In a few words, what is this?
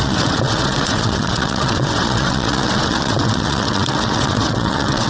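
rain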